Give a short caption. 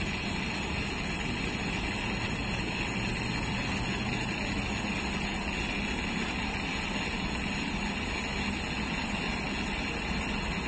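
Freight train hauled by a pair of 2ES6 Sinara electric locomotives approaching.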